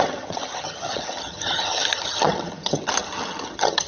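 Plastic mailer package being handled on a wooden table: rustling of the packaging with a few sharp knocks and taps, the loudest about two and a half seconds in.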